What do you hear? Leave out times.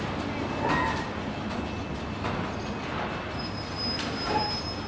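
Stainless-steel passenger carriages of the Indian Pacific train rolling slowly past a platform. The wheels make irregular clicks and knocks over the rail joints.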